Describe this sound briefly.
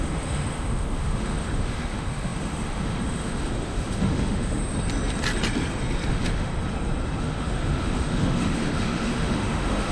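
Electric scooter riding along a street: steady wind rush over the microphone with tyre and road rumble underneath.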